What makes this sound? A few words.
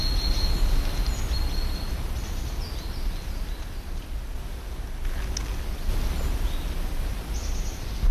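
wind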